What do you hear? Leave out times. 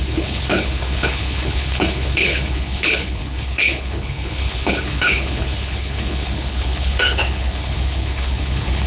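Whole shell-on shrimp sizzling in a hot wok, over a steady low hum.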